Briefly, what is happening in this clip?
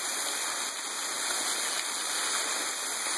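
A waterfall pouring down right in front, a steady rushing splash of falling water, heard from behind the water curtain.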